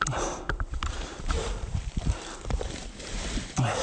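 Irregular thumps and scuffs of boots and a dirt bike being shoved and dragged by hand on a slope, with a loud breath about four seconds in.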